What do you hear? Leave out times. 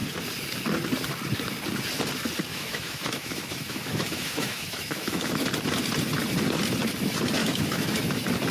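YT Jeffsy 27 full-suspension mountain bike descending a wet, rocky, root-strewn trail: tyre noise rolling over wet leaves and rock, with frequent knocks and rattles from the bike over bumps.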